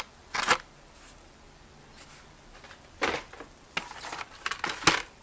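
Carded Hot Wheels packages, cardboard backs with plastic blisters, rustling and clacking in a plastic tub as a hand flips through them: a few short scrapes and knocks, with a cluster of them near the end.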